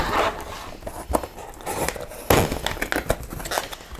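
A cardboard kit box being handled and opened by hand: rustling and scraping of the glossy cardboard with scattered light taps, and one sharp knock about two and a half seconds in.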